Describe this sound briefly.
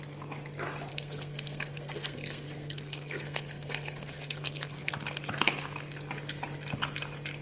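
Pit bull chewing and tearing at a raw whole chicken held out by hand.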